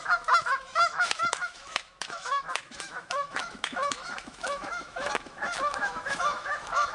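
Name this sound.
goose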